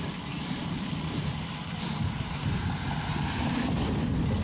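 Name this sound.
wind noise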